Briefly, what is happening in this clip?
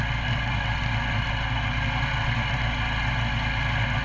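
Coleman CT200U mini bike's 196cc single-cylinder four-stroke engine running steadily during a ride.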